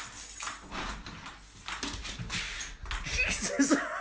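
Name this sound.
dog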